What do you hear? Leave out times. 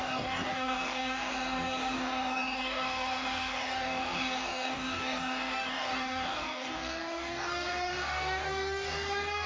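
Turbine ground start unit (APU) whining steadily.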